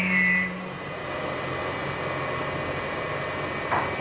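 Miyano ANX-42SYY CNC turn-mill lathe running through its machining cycle, with two tools milling a stainless-steel part at once. A steady low hum and a high whine stop about a second in, leaving an even machine noise with a brief click near the end.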